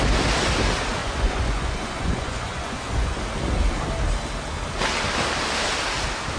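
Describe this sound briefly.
Storm wind gusting with heavy rain, the gusts buffeting the microphone with a low rumble.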